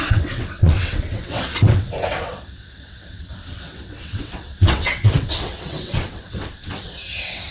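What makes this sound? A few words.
child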